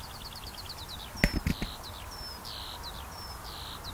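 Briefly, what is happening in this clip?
Songbirds singing continuously, a dense run of chirps and trills, over a low steady rumble, the distant idling jet engines of the landed Boeing 737. A few brief knocks cut in.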